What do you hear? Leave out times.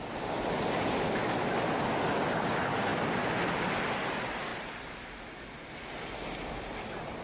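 Ocean surf heard from water level.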